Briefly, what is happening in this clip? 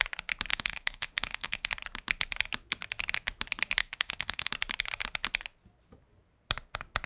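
Mechanical keyboard typing: an Akko ACR Pro 75 V2 with Akko Cream Blue switches, PBT keycaps, an aluminium plate and polyfill in the case.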